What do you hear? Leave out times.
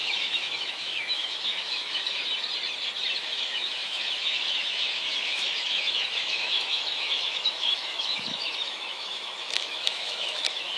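Dense, steady high-pitched chorus of birdsong.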